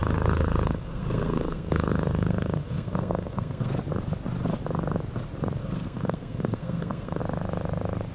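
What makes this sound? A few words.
cat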